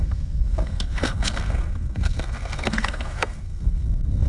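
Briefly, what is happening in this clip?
Steady low rumble on the microphone with frequent short scrapes and rustles as winter clothing and fishing gear are handled beside the ice hole.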